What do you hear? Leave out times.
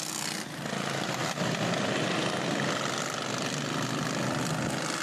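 Several racing lawn tractors running hard on a dirt track, their engines overlapping, with the pitch sliding up and down each time a tractor passes close by and pulls away.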